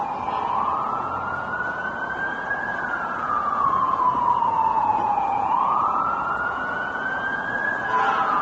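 Emergency vehicle siren in slow wail mode, rising and falling in pitch about every five seconds, over the hum of city traffic; it grows louder near the end as it comes closer.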